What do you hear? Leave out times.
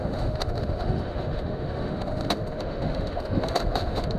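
Custom dual-motor 48 V Xiaomi M365 electric scooter being ridden over a tarmac path: continuous rushing road and wind noise with frequent small rattling clicks, and a steady thin whine throughout.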